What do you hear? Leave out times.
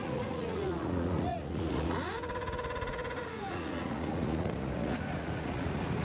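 A crowd of motorcycles and ATVs idling and revving close by, several engines rising and falling in pitch over one another, with voices calling out among them.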